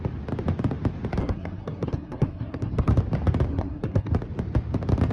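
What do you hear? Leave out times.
Fireworks show finale: aerial shells bursting in rapid, overlapping succession, a continuous barrage of bangs and crackling with no pause.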